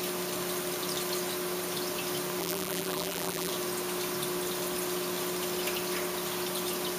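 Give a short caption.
Aquarium filter running: a steady trickle and splash of water falling into the tank, with faint scattered drips, over a steady low electrical hum.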